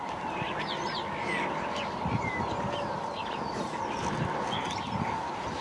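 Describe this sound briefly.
Birds chirping in short, scattered calls, faint, over a steady low hum.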